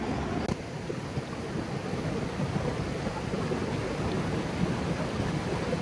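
Steady rush of a stream running over rocks, with a brief dropout just under half a second in.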